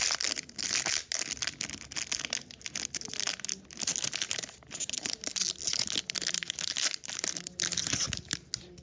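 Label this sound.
foil wrapper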